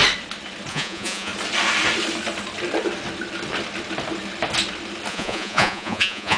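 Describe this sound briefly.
Home-made Tesla CD turbine blender running: a steady hum with water rushing through the turbine.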